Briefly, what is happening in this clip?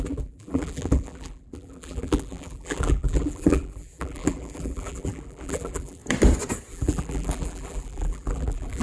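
Cardboard shipping box being opened by hand: irregular rustling and scraping of cardboard and tape, with several knocks and thumps as the flaps are handled, and the crinkle of plastic air-pillow packing.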